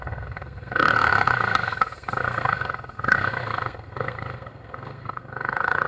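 Enduro motorcycle engine revving in several bursts, swelling loud about a second in, again twice in the middle and once more near the end, and falling back toward idle between them.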